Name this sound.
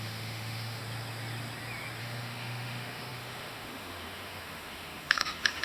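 outdoor ambience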